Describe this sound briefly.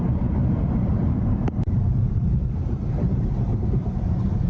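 Car being driven, heard from inside the cabin: a steady low rumble of engine and road noise.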